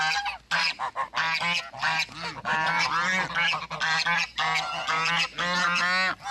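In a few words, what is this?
goose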